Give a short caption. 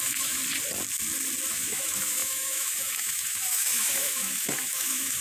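Ram rib meat sizzling on a hot perforated steel grill plate: a steady hiss with a few sharp pops.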